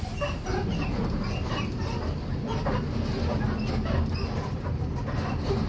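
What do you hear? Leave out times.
City bus driving, heard from inside the passenger cabin: a steady low engine and road drone, with small rattles and clicks from the interior.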